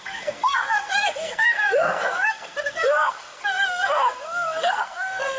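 High-pitched children's squeals and yelps, rising and falling sharply in pitch, with no clear words.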